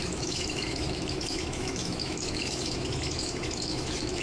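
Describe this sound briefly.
Small whole fish frying in a pan of oil: a steady sizzle with fine crackles and pops of spattering oil.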